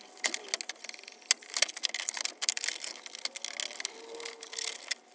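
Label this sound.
wire brush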